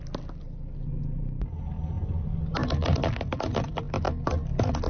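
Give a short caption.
Car tyre rolling over a pile of paintballs, the balls cracking and popping in two rapid clusters of sharp snaps over a low engine rumble. Later comes a longer, denser burst of crushing noise.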